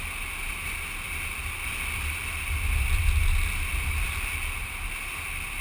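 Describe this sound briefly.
Wind buffeting the microphone of a camera mounted outside a moving car, over a steady running noise from the car.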